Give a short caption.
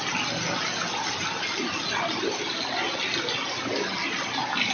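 Steady heavy rain falling into floodwater that covers a street, a continuous even splashing hiss.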